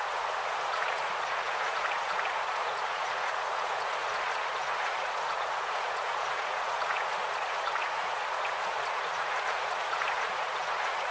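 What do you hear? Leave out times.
Steady noise of swimming-pool water picked up by an action camera held underwater in its waterproof housing, even and unbroken throughout.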